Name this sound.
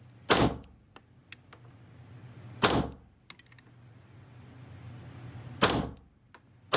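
pistol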